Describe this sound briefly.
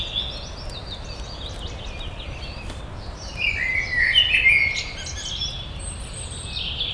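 Wild songbirds singing, phrase after phrase with short gaps between, over a low steady outdoor background.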